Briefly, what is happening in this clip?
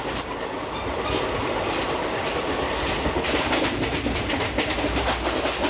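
Wheels of an Indian Railways ICF passenger coach running over the rails, heard from on board: a steady rumble with a continuous run of track clicks and clatter.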